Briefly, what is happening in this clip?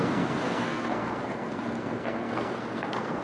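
Ice hockey rink noise: a steady wash of skates on the ice and spectators, broken by a few sharp clicks of sticks and puck.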